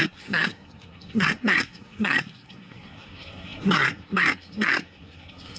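Duck call blown in hen-mallard quacks: a pair, then two groups of three, then a quick run of about eight, each quack dropping in pitch.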